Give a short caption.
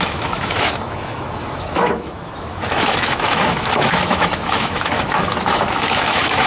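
Hickory wood chips being tipped from a plastic bag into a steel smoker's firebox: the bag crinkles and rustles while the chunks clatter onto the metal, with a few sharp knocks.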